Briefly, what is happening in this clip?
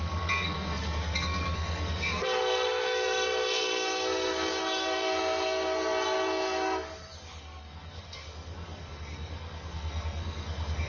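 Freight train rolling past: diesel locomotive engines running with a low rumble and regular wheel clicks.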